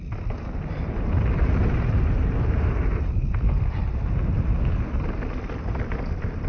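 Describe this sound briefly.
Mountain bike rolling fast down a loose gravel trail: tyres rumbling and rattling over stones, with heavy wind noise on the microphone.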